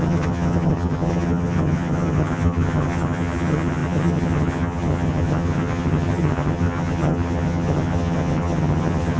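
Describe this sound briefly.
Wind rushing across the microphone of an action camera on a motorcycle riding at road speed: a loud, steady, rumbling rush, with the motorcycle's running noise mixed in.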